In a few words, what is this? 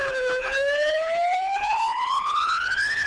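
siren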